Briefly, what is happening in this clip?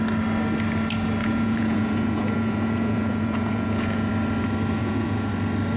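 Steady low mechanical hum, with sharp clicks now and then from steel pétanque boules striking during play.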